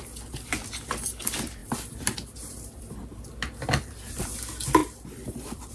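Scattered light clicks and knocks of toiletry containers being handled and set down in a storage bin, with a louder knock about three and a half seconds in.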